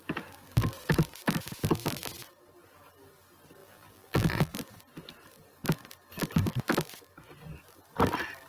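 Computer keyboard being typed on in short bursts of quick keystrokes, with pauses of a second or so between bursts.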